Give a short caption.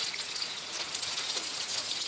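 Hot oil sizzling steadily in a nonstick frying pan, with fine crackling, as spiced pineapple slices on skewers fry.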